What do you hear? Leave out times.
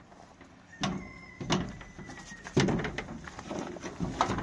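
Sheet-metal panels and doors being handled and fitted: scattered knocks, thuds and metal rattles.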